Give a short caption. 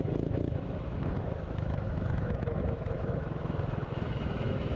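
Mini bike engine running under throttle, revving up and easing off several times as it is ridden.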